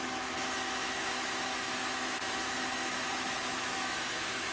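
Steady fan-like hum and hiss of running equipment, with a few steady low tones underneath and one small click about two and a half seconds in.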